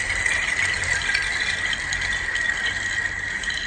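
Ice thrown onto a frozen loch skittering across the ice sheet: a faint, steady rattling hiss with a thin high ring held throughout.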